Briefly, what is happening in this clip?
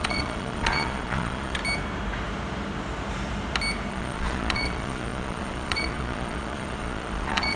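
Key-press beeps from a Ricoh C430/C435DN laser printer's control panel: about two dozen short, high-pitched beeps at irregular intervals, one for each press of the arrow and OK keys while stepping through the service-mode menu.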